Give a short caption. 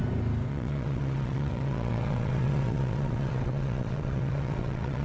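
ATV engine running under way, a steady drone.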